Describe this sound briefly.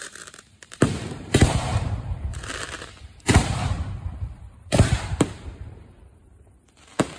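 Aerial firework shells fired from mortar racks close by.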